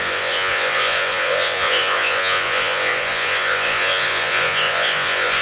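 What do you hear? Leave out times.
Steady noise of running, splashing water with many small drip-like ticks throughout.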